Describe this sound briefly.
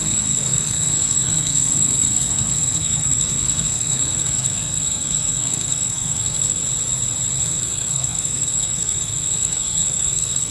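Insects droning in a steady, unbroken high-pitched whine, over a low, even background hum.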